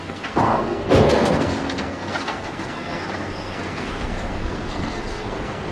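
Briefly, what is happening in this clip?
Cat hydraulic excavators running steadily as their demolition shears tear into the steel frame and walls of a building, with crashes of falling debris.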